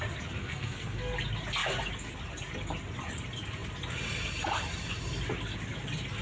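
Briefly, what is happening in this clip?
Water from an aquarium's overhead top filter trickling and bubbling steadily into the tank.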